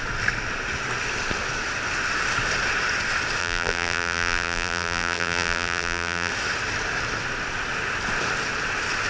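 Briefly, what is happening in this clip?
Steady rushing of river whitewater, heard from a kayak running the rapid.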